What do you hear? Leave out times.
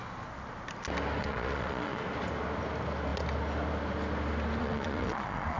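A few sharp cracks and pops of baseballs being hit and caught during infield fielding practice.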